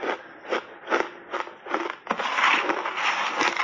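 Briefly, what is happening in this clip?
Close-up crunching of shaved ice being bitten and chewed in big mouthfuls.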